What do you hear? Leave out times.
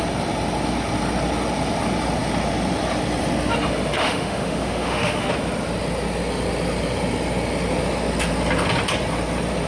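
JCB 3DX backhoe loader's diesel engine running steadily under load while the backhoe arm works, with a few sharp knocks and cracks as the bucket breaks up a brick wall.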